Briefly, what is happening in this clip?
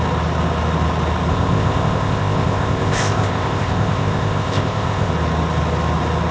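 Steady low hum of room noise, with a faint steady high tone over it.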